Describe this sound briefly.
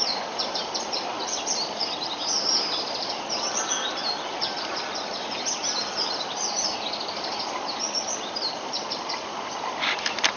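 Common starling singing.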